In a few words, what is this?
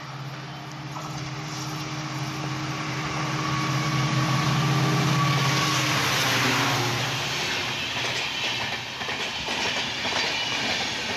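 passenger train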